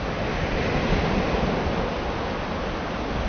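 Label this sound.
ocean surf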